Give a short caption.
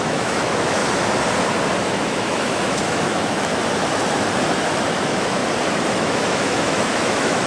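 Pacific Ocean surf breaking and washing up a sand beach, a steady rush of waves.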